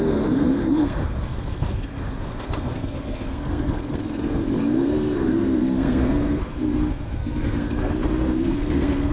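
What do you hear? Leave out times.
KTM dirt bike's engine heard up close from the bike, revving up and down over and over as the rider works the throttle around a motocross track, with short dips in the engine note between pulls.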